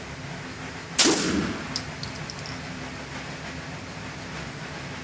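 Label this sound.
pistol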